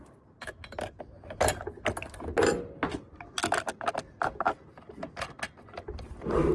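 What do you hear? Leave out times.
Metal-on-metal handling of a chainsaw's parts as a 0.325-pitch chain, sprocket rim and guide bar are fitted by hand: scattered sharp clicks, clacks and chain-link jangles.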